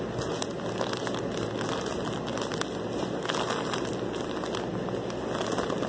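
Plastic poly mailer bag crinkling and rustling as it is handled, with many small irregular crackles.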